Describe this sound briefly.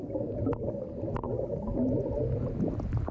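Muffled gurgling and sloshing of lake water heard underwater through an action camera's housing, with many sharp little pops and clicks of bubbles.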